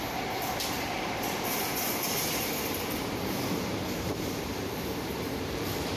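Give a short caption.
Fiat Materfer subway train running into an underground station and along the platform: a loud, steady rumble of wheels and motors.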